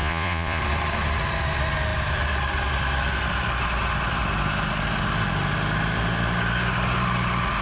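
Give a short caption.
Motorcycle engines.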